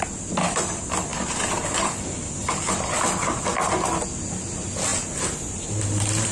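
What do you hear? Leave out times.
Light rustling of cardboard and plastic packaging with scattered small clicks and taps as action-camera accessories are handled and pulled out of their box and bags, over a steady high-pitched hiss.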